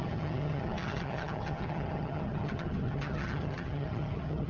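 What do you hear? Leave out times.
Pickup truck driving slowly on sand, its engine giving a steady low rumble.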